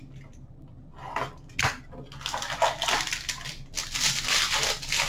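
Crinkling and rustling of plastic and foil wrapping as a hockey card box is unwrapped and its pack handled, preceded by one sharp click a little under two seconds in. The crackle grows denser and louder toward the end.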